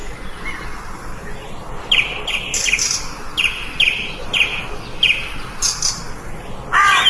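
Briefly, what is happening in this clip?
Several wild birds singing and chirping, overlapping runs of quick, high repeated notes.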